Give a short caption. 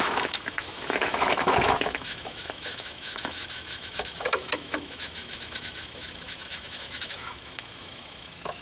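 Marker pen scratching on the wiring at a generator's starter solenoid, in several short bursts of quick strokes as the wires are marked before removal.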